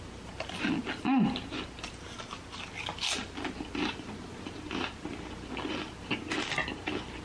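Close-up eating sounds of a person biting and chewing a cracker topped with a sauced oyster: crackly crunches and wet mouth clicks, with one sharp crunch about three seconds in. A short hum of the voice about a second in is the loudest sound.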